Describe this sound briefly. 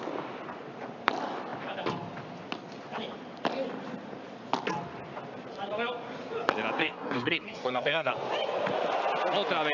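Padel rally.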